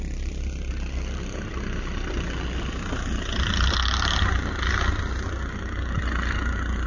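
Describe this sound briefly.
Snowdog tracked snow machine's small engine running as it tows a sled down a snowy hill, growing steadily louder as it approaches.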